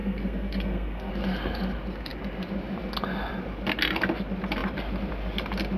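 Hands handling a plastic action figure and toy motorbike: faint scattered clicks and rattles of plastic parts, the clearest about four seconds in, over a faint steady low hum.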